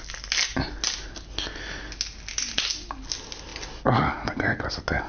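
Dried salted smelt being torn open by hand: dry crackling and tearing of the stiff skin and flesh as the fish is pulled apart.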